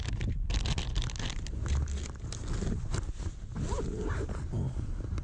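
Resealable plastic soft-bait bag being handled: a rapid, irregular run of crinkles and crackles as the zip-seal bag is worked, over a low rumble of wind on the microphone.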